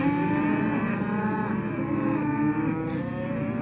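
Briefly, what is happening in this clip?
A herd of cows and calves bawling continuously, many calls overlapping.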